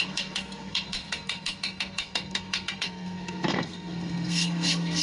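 Chipping hammer tapping slag off a fresh stick-weld bead on a steel hinge tube: a quick even run of sharp metallic taps, about six a second, then one louder knock and a few softer taps, over a steady low hum.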